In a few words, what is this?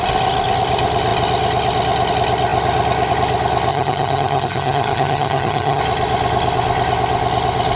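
car engine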